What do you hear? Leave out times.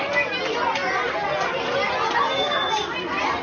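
Crowd of children and adults chattering at once, a steady hubbub of overlapping voices with no single speaker standing out.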